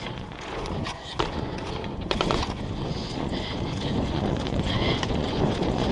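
Wind buffeting a chest-mounted GoPro's microphone while a BMX bike rolls over paving stones, a steady rumble that grows louder. A few sharp rattling clicks come about a second in, with a quick cluster of them about two and a half seconds in.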